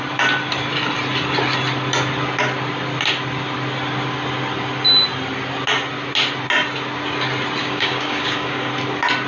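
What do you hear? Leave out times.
Steel spoon stirring a thick methi curry in a steel pan: irregular metal clicks and scrapes against the pan.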